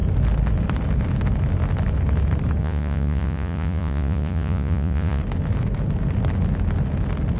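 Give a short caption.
Wind rumbling on the microphone, with a steady hiss.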